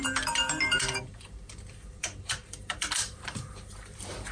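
A string of light, irregular clicks and taps, with a brief run of short tones in the first second; no shot is fired.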